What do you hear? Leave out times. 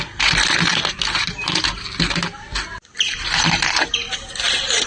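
Small cardboard matchboxes handled and dropped onto a wooden table and pushed into a heap: a run of irregular light clatters and knocks with rustling in between.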